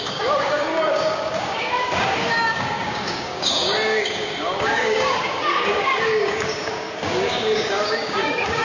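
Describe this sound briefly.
Basketball game sounds in an echoing gymnasium: a basketball bouncing on the hardwood court amid overlapping shouts and chatter from players, coaches and spectators.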